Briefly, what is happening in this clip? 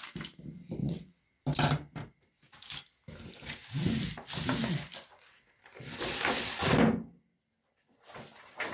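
Scissors cutting a strip of white plastic insulation sheet and the sheet being handled on a workbench.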